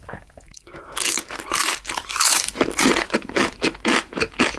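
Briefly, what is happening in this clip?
Close-miked crunching and chewing of battered fried chicken feet, in dense rapid bites.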